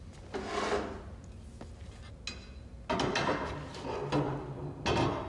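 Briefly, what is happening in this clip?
A tall metal pole being handled and stood upright on a concrete floor.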